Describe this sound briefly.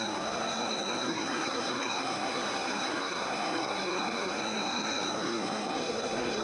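Motorcycle engine running while riding, its pitch rising and falling repeatedly as the rider accelerates and eases off, over steady wind and road noise.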